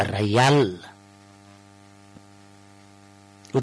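Steady electrical mains hum, a low buzzing drone, running under a pause in speech. A short spoken phrase comes just after the start, and talking resumes near the end.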